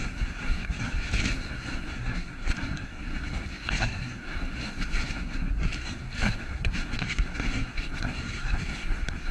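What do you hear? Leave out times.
Walking noise picked up by a body-worn camera: fabric rubbing over the microphone, footsteps through brush, leaves and snow, and wind on the microphone, a steady rustling haze with many small clicks.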